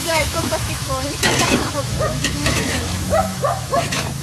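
Diced aromatics sizzling in oil in a large metal wok while a metal spatula stirs them, with several sharp scrapes of the spatula against the pan.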